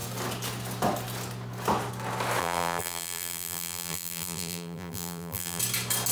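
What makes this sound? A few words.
cereal pouring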